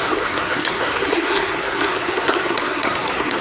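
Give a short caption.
Metal spoons clinking and scraping against stainless steel bowls as people eat, in scattered light ticks.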